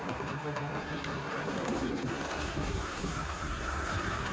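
Hornby B17 OO-gauge model locomotive running on the layout track: a faint low motor hum with scattered soft clicks from the wheels, growing slightly louder about two seconds in as it approaches.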